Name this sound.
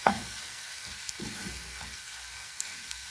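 frying food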